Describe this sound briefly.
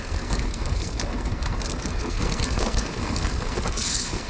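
Mountain bike riding over rough singletrack: tyres rolling and crunching over dirt and rocks, with frequent clicks and rattles from the bike, under a steady low rumble of wind on the microphone.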